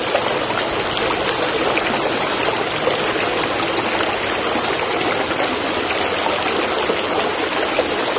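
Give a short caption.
River water flowing, a steady rushing with no change in level.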